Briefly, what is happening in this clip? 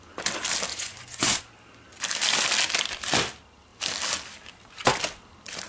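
Cardboard packaging and plastic-wrapped firework packs being handled, crinkling and crumpling in a series of uneven bursts with short pauses between.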